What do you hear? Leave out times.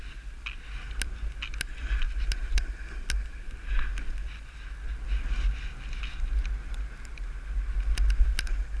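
Wind rumbling on the camera's microphone while riding downhill through powder snow, with the hiss and scrape of sliding on snow and scattered clicks and knocks.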